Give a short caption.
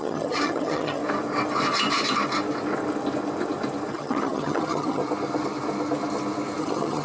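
Drill press running with a steady hum while a twist drill bores holes through an aluminium bracket.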